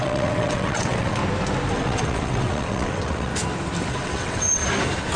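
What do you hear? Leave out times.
A motor vehicle passing on the street.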